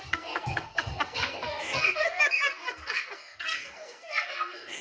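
Hearty, continuous laughter with high, giggling children's laughs among it.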